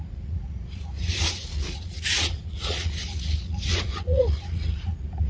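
A macaque tearing the peel off a ripe mango with its teeth and hands and chewing the juicy flesh. It makes a run of about six short, wet tearing and squishing noises, starting about half a second in and lasting some three seconds.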